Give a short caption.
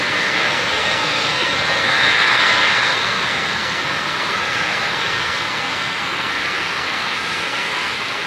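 Jet engines of a Boeing 747-400F freighter running, a continuous noise with steady whining tones.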